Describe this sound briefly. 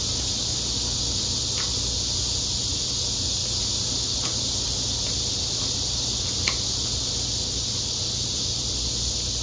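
A few small clicks and crackles of a cooked shrimp's shell being peeled apart by hand, over a steady high hiss and a low hum.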